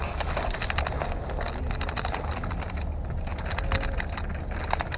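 Scattered sharp clicks and snaps, several a second and unevenly spaced, over a low steady rumble.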